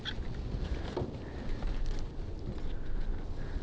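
Wind rumbling and buffeting on the microphone, with a couple of brief, sharp, higher sounds near the start and about a second in.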